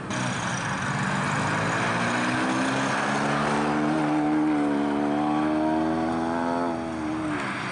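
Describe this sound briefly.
Rally car engines.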